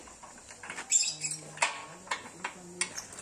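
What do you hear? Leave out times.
Hand tools clicking and clinking against the steel frame and fittings of a mechanical well-drilling rig being taken apart, a quick irregular series of sharp metallic ticks.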